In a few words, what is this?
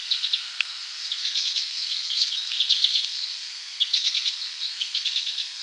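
songbird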